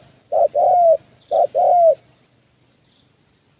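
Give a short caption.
Spotted dove cooing.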